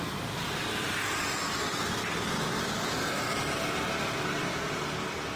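A motor vehicle passing on the street close by: its noise swells about a second in and fades away near the end.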